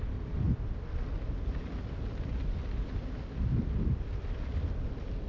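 Wind buffeting the microphone of a camera hung from a kite line: a low, rough rumble that swells in gusts about half a second in and again about three and a half seconds in.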